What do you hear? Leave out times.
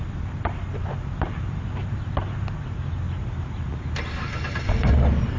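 Basketball bouncing on an outdoor asphalt court.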